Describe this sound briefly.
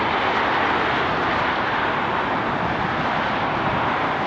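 Airbus A380's four jet engines at take-off thrust during the take-off roll.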